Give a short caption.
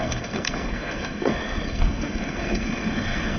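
Off-road electric-assist handcycle riding over a dirt trail.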